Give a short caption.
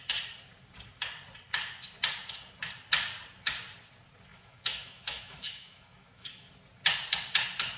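A cooking utensil repeatedly knocking and scraping against a pan as ground meat is chopped up while it browns, in quick runs of sharp clicks with short pauses between them.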